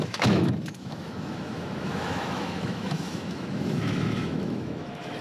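Pickup truck door unlatching and swinging open with a clunk about half a second in, followed by a steady low rumble.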